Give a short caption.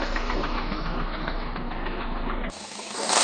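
A car engine running close to the ground, a steady low rumble with a rapid, regular pulsing.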